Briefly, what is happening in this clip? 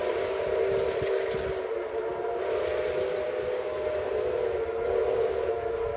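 Steam locomotive whistles blowing long, held chime blasts as two steam locomotives come on at speed, with a hiss of steam and exhaust beneath.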